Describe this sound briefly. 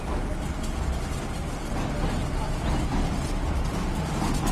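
Busy railway station ambience: a steady low rumble and noise.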